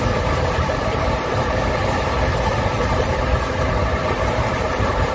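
Steady low rumble with a faint hum of a train running by.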